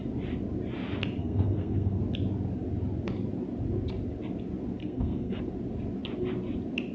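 Close-up chewing and mouth smacking while eating raw green lemon with salt and chili: scattered sharp, wet lip-and-tongue clicks over a steady low hum.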